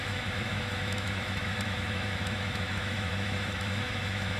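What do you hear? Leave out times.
Steady drone of an ATR 72-600's turboprop engines and propellers heard inside the cockpit in flight, a low, even hum over a rushing hiss of airflow.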